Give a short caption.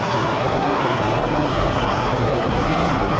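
Boeing 737-800's CFM56 turbofan engines running steadily at low taxi power, an even jet noise with faint high tones coming and going.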